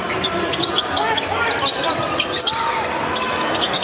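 A basketball dribbled on a hardwood court in an arena, over a steady murmur of crowd voices with scattered sharp knocks and brief shouts.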